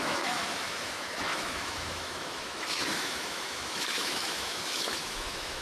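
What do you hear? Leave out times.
Steady rushing of a mountain river, with a few brief soft swells of noise over it.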